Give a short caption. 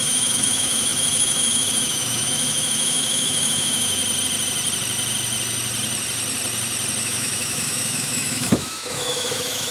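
DeWalt 12V Xtreme screwdriver set to maximum speed, drilling holes in a wooden post with a long bit. Its motor and gears give a steady high whine that sags slightly in pitch under load.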